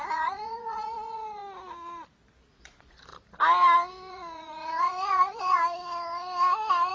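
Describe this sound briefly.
Domestic cat meowing in a series of four long, drawn-out calls whose pitch wavers up and down.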